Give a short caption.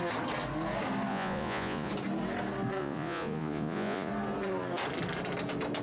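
Car engine revving over and over, its pitch rising and falling several times in a row.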